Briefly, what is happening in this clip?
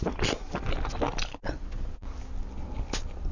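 Close-miked eating sounds.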